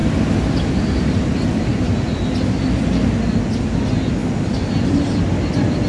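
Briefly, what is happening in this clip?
Steady low outdoor rumble with a faint droning hum, holding even throughout.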